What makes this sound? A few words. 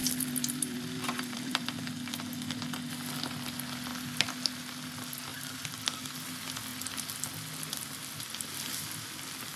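frying food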